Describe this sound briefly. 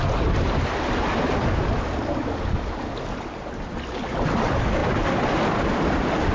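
Wind buffeting the microphone over seawater washing and surging among concrete breakwater blocks.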